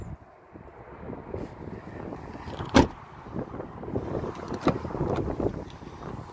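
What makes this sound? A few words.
car door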